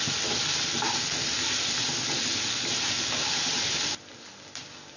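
Chopped onions sizzling in hot coconut oil in a nonstick kadai as they are stirred with a wooden spatula, with a light knock about a second in. The sizzle cuts off suddenly about four seconds in, leaving a faint hiss and a single click.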